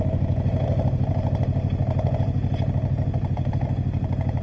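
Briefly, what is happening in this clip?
Agria 8900 articulated tractor's Lombardini diesel engine running steadily under load while it pulls a disc harrow through the field.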